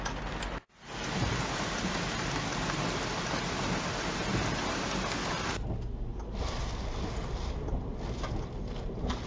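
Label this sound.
rain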